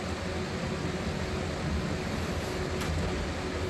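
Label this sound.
plastic sheet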